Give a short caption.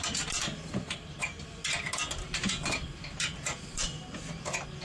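Spanner turning a nut on a bolt through the steel frame of a swing bench.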